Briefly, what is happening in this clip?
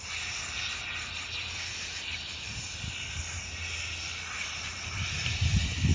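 Water spraying steadily from a garden hose nozzle while a wet dog is hosed down.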